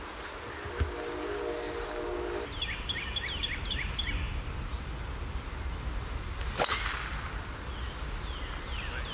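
A golf driver strikes a ball off the tee once, a single sharp crack about six and a half seconds in. Birds chirp in short falling notes before and after it.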